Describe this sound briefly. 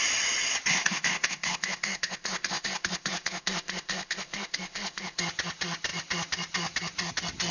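Briggs & Stratton 3 hp single-cylinder engine converted to run on compressed air.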